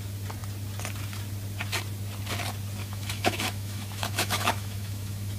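Pink galah tearing and shredding a toilet paper roll with its beak: a series of short paper rips, bunched from about one and a half to four and a half seconds in, over a steady low hum.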